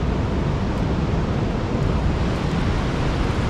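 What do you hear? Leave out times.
Steady rushing of river water, an even, unbroken wash of noise.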